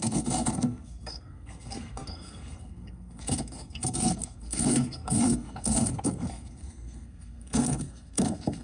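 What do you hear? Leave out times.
Threaded spring-seat nut of a Skunk2 Pro S II coilover being turned by hand on the threaded shock body, rasping and scraping in short, irregular strokes with pauses between them. This is one full turn of the spring preload adjustment.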